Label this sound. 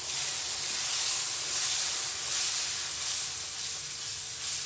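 frying food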